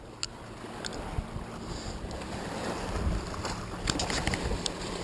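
Small waves lapping and splashing against a rocky shoreline, with wind rumbling on the microphone and growing louder. A few sharp clicks cut through it.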